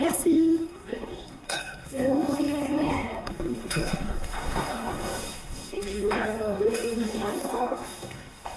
Rue de Wattwiller, Strasbourg, France - kitchen lessons at primary school Ampère
Kitchen lesson in primary school Ampère.
6 April 2018